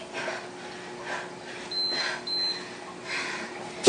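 Gymboss interval timer beeping twice, two short high beeps about two seconds in, signalling a change of interval. Around it come hard, rhythmic breaths of exertion, about one a second.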